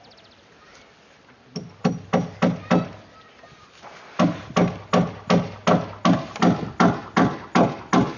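Hammer blows on the wooden planking of a boat hull: a quick run of about five strikes about one and a half seconds in, a short pause, then a steady run of about three strikes a second.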